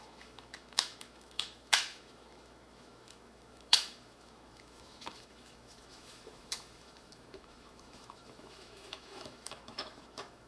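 King crab leg shell cracking and snapping as it is bent apart by gloved hands: a handful of sharp cracks, the loudest about one and a half seconds in, then a run of smaller crackles near the end.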